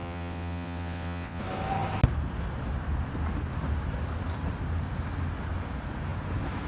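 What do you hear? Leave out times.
Steady road traffic noise of cars passing on a busy multi-lane road, with a strong low rumble underneath.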